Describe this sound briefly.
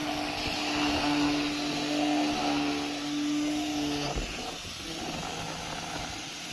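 Angle grinder fitted with a hole-cutter bit running and boring a hole through the top of a plastic water tank. Its motor holds a steady pitch.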